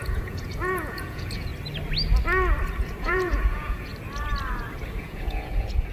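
A bird calling a run of short cries, each rising then falling in pitch, about one a second, with a few thin higher whistles from other birds between them.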